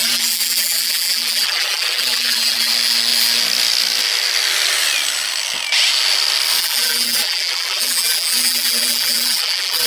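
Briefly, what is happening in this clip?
Cordless angle grinder running and grinding a steel knife blank, a steady high whine over the motor's drone.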